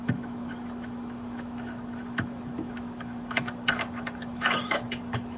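Light clicks and taps of a hand handling the oil tank cap and dipstick in a motorglider's engine bay, bunched together about four to five seconds in, over a steady low hum.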